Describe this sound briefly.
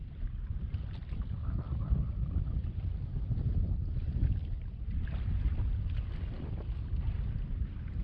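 Wind rumbling on the microphone aboard a bass boat on choppy open water, with waves washing against the hull and a few faint knocks.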